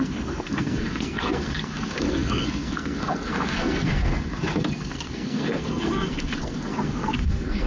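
Small boat rocking at sea: water slapping against the hull, with scattered irregular knocks and bumps against the boat.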